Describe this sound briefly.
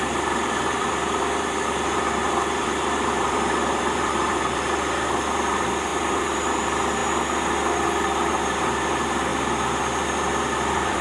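Waste plastic film grinding and pelleting machine (film agglomerator) running steadily while its rotor mills clean waste film fed in from the top, a steady mechanical hum with a strong low tone.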